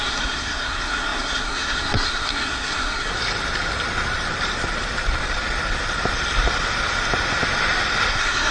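Wind on the microphone with small waves washing on the sand, and one sharp click about one and a half seconds in.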